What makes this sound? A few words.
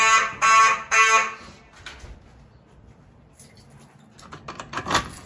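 fire alarm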